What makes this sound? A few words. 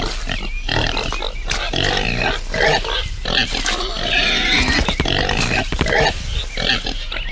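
pig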